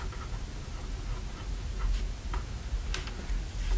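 Pen writing on cardstock: faint scratching of the pen tip across the card, with a few light ticks.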